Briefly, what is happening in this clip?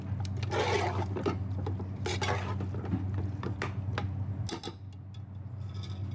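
Metal ladle stirring raw chicken pieces through a wet spiced onion-and-garlic base in a large steel pot.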